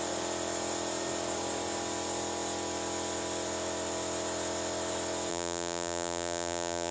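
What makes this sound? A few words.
air compressor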